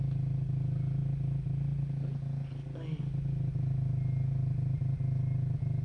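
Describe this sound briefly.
Single-cylinder dirt bike engine running at low revs with a rapid, even chug as it crawls over steep mud and loose ground.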